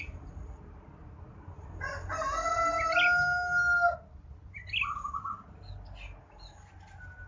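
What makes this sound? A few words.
rooster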